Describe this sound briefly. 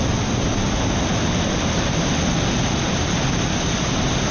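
Flash-flooded jungle stream rushing over a small cascade.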